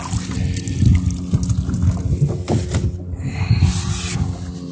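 Water splashing and trickling against a small sailboat's hull, with dripping and small knocks.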